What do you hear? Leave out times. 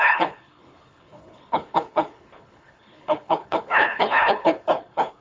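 Đông Tảo chickens clucking.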